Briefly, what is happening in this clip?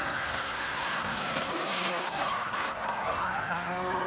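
Drift car engines revving hard, their pitch rising and falling, over the squeal of tyres spinning sideways.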